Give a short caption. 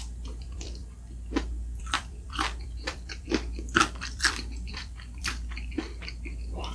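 Close-up eating sounds: a person biting and chewing crunchy food, with irregular crisp crunches and mouth clicks.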